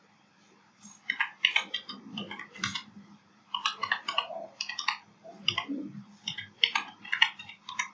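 Computer keyboard being typed on: quick, uneven key clicks, starting about a second in.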